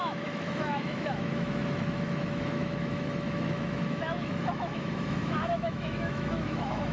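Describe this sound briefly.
The electric blower of an inflatable bounce house running with a steady hum. Over it come short bursts of laughing and squealing voices, and the hum shifts at several cuts.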